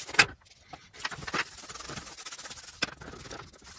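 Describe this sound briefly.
Paintbrush scraping and swishing over a canvas in repeated strokes as an acrylic base coat is spread.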